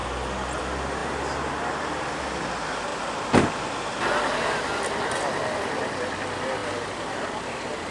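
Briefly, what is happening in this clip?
Roadside traffic noise.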